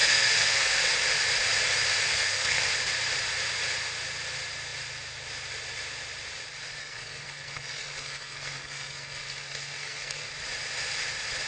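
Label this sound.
wind noise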